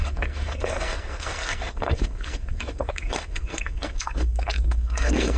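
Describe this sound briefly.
Close-miked chewing of juicy watermelon: wet, irregular crunching bites, with the spoon scooping into the melon flesh.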